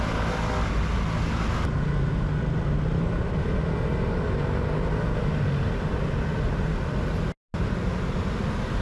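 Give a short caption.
City road traffic: cars and scooters running past.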